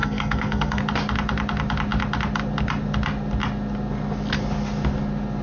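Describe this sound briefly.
Rapid clicking of a computer keyboard and mouse.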